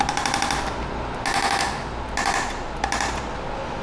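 Handheld electric chiropractic adjusting instrument firing rapid repeated thrusts against a dog's lower spine around L7, heard as four short bursts of fast clicking, the first the longest.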